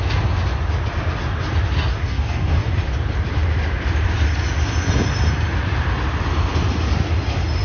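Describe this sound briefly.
Loaded log wagons of a freight train rolling steadily across an elevated rail bridge: a continuous low rumble with wheel clatter.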